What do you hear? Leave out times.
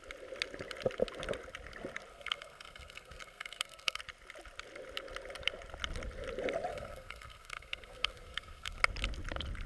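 Water heard underwater.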